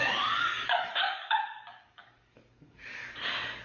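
Laughter: a burst of laughing that breaks into a run of short separate pulses, followed a little later by a breathy, laughing exhale.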